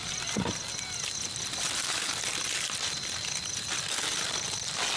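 Silver foil-lined pouches crinkling and rustling as they are opened and handled, with scattered light clicks.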